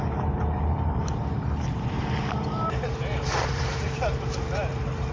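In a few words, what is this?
cast net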